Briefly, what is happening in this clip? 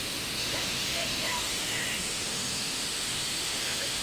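High-pressure water jet from a KEG Torpedo sewer-cleaning nozzle blasting through a metal pipe at about 2,000 PSI, a loud steady hiss of spray over the running engine and water pump of a Vacall combination sewer cleaner.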